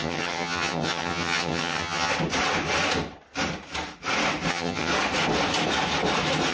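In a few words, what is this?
hand saw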